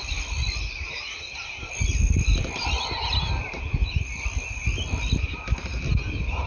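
A single shot from a CZ 452 .22 LR rimfire rifle, one sharp crack near the end with a brief ring after it, taken at a rabbit. Before it there is only a low, uneven rumble.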